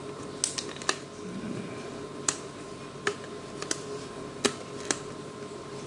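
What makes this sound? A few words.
plastic bottle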